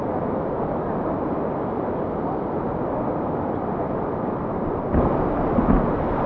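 Steady rush of a flowing river over stones, with two short low thumps about four and a half and five and a half seconds in.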